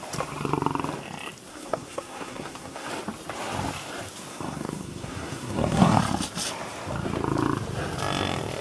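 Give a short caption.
Lions growling in several loud bouts while defending a buffalo kill.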